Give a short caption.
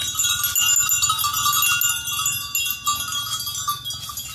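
A herd of goats grazing, with occasional bleats over a steady, flickering high-pitched chirping and tinkling.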